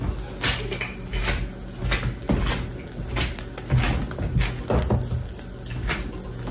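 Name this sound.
frying oil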